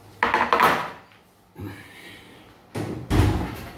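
A glass baking dish and the metal oven rack clattering twice in quick succession as the hot dish is taken out of the oven, then the oven door shutting with a heavy thud about three seconds in.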